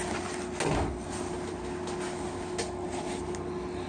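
Handling noise from a nylon tactical vest and its pouches being shifted about, with one heavy thump about a second in and a few light clicks later, over a steady hum.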